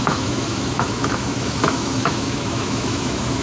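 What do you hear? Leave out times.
Mushrooms sizzling in a hot metal griddle pan while a spatula scrapes and taps against the pan.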